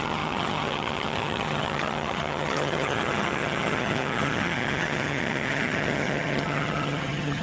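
A motor's steady drone comes in about two and a half seconds in and holds at an even pitch, over a constant hiss of wind and water.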